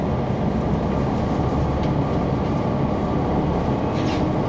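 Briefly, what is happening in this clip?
Caterpillar C9 ACERT diesel engine of a 2004 Neoplan AN459 articulated bus, heard from the rear seats with the ride's rumble and rattles.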